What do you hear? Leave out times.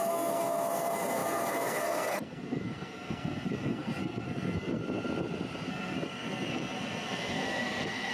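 Electric trains passing close.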